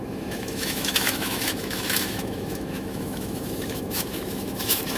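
Paper wrapper of a fast-food tortilla wrap being torn off and crinkled, in several short rustling bursts.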